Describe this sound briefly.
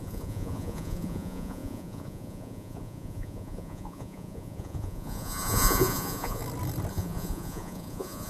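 Suzuki outboard motor running low and steady, with wind and water noise on the microphone.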